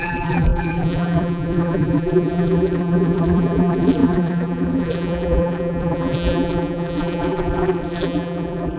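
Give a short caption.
A London Underground Piccadilly line train pulling out of the platform: a rumble.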